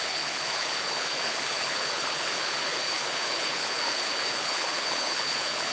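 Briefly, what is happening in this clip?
Steady rushing of waterfall cascades.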